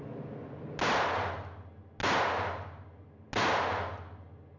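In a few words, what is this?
revolver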